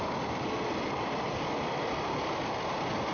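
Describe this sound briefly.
An EH500 electric locomotive and its long container freight train pass at speed, with a continuous loud rumble and clatter of wheels on the rails.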